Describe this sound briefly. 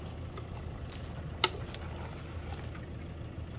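Scattered rustles and small clicks as dolomite powder is scooped by hand from a woven plastic sack.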